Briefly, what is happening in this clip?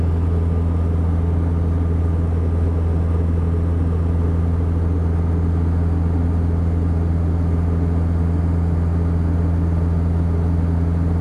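Small plane's engine and propeller droning steadily in cruise, heard inside the cabin, with a strong low hum that never changes.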